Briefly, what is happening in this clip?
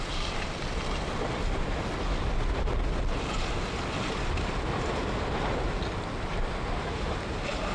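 Wind blowing on the microphone over the steady, surf-like rush of an erupting lava fountain, with scattered faint crackles.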